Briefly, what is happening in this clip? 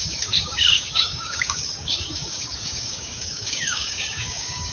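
Birds chirping and calling.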